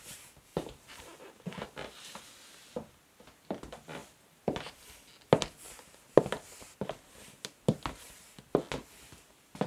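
Black stiletto high heels walking slowly on a wooden floor. The heels click sharply, about one step a second, at an unhurried, even pace.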